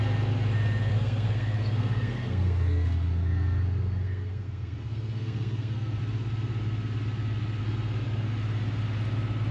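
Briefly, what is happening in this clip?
Komatsu GD655 motor grader's diesel engine running steadily under working load.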